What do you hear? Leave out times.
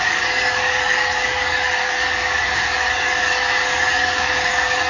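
Bissell ReadyClean 10.8V cordless stick vacuum running steadily with an even whine as it cleans a shaggy rug.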